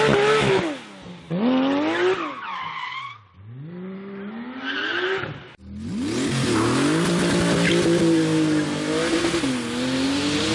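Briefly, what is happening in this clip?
Porsche 911 flat-six engines, a 991 GT3 and a 991 GT2 RS, revving hard and held high while the tyres skid and squeal through smoky donuts. The engine pitch rises and falls over a constant tyre hiss.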